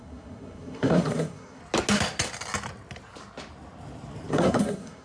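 Stunt scooter hitting a wooden kicker ramp and clattering on concrete. There is a heavy thud about a second in, a quick run of sharp metal knocks around two seconds, and another thud and sharp knock near the end.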